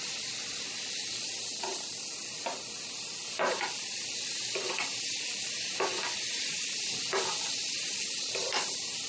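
A glass of water fizzing with a steady high hiss as baking soda and citric acid react in it, while a metal teaspoon stirs and clinks against the glass every second or so.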